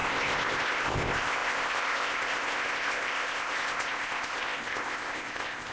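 Audience applauding in a theatre as the orchestra's last held chord stops right at the start. The applause is a steady patter that slowly dies away.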